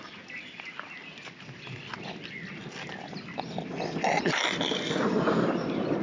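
A cow breathing out noisily close to the microphone: a sudden loud burst about four seconds in that lasts about two seconds, after faint scattered clicks.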